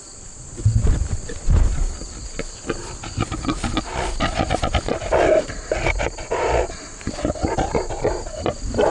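A sow grunting and snuffling close to the microphone, with rustling and knocks as she noses at it. A steady high insect chirr runs underneath.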